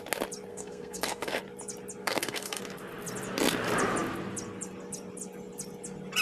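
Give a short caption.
Motorcycle roller chain being handled by hand: its metal links click and rattle in scattered light clicks.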